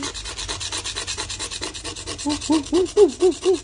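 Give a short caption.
Dried paint being scraped off with quick, rapid rasping strokes, the surface wetted to loosen the paint.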